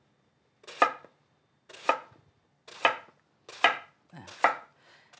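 Chef's knife slicing a partly peeled eggplant into rounds, each cut ending in a knock on the wooden cutting board: six cuts about a second apart, coming a little quicker toward the end.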